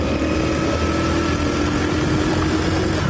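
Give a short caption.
Motorcycle engine running steadily while riding along a road, with road and wind noise.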